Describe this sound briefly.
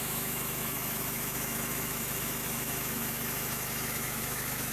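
Kohler Pro engine of a Clarke bandsaw mill running steadily at an even speed, a constant engine hum with no change in pitch.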